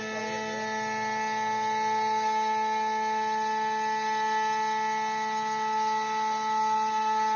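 1325 CNC router's spindle running at a steady speed while its bit cuts a curved groove in a wood board: a steady whine made of several even tones.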